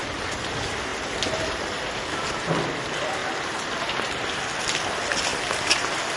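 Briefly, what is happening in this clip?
Rain falling steadily onto a flooded street, a continuous patter with many small drop clicks.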